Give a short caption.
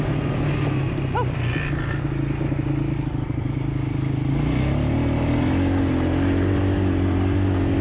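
Small off-road motor vehicle engine running steadily while riding, its pitch shifting a little now and then.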